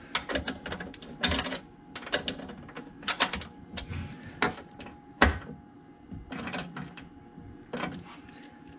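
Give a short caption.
Irregular clicks and clacks from the metal and plastic parts of a Tesla Model Y frunk latch assembly being handled and fitted by hand, coming in short clusters with a few sharper knocks.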